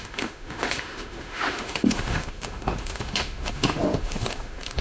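Cardboard shipping box and its inner paper and plastic packaging being handled: irregular knocks, scrapes and crinkles, with a sharp knock about two seconds in.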